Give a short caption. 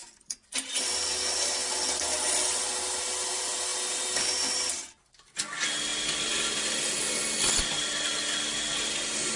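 Bench drill press running as a freshly sharpened twist drill bores into a steel plate.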